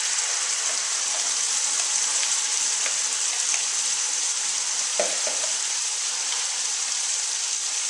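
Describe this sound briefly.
Chicken pieces and chopped onions frying in oil in a pan.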